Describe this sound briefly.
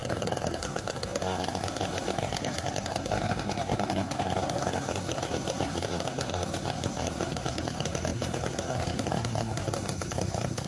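49cc two-stroke bicycle engine kit idling fast and steadily.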